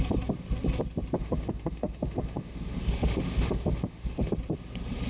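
BMW E34's exhaust at idle, heard at the tailpipe: a low rumble broken by uneven puffs, several a second. The stumbling beat is an intermittent engine misfire.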